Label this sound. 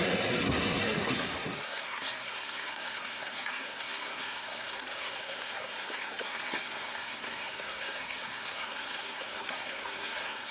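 train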